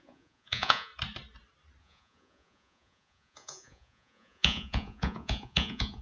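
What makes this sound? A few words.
keyboard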